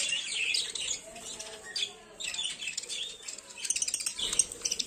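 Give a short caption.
A flock of budgerigars chirping and chattering in an aviary, with many quick high chirps that rise and fall in louder spells.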